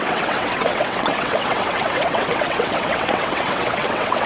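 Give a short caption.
Steady rushing noise like running water.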